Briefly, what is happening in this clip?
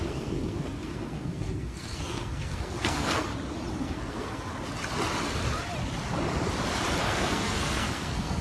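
Small Gulf of Mexico waves washing up on the sand.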